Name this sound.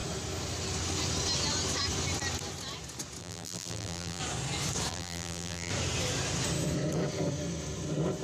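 ride vehicle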